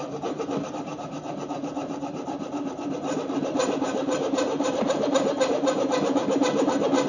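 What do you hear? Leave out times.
Hacksaw sawing back and forth by hand through a purpleheart-wood whistle body and the quarter-inch brass tube inside it, cutting the notch for the reed. Steady strokes.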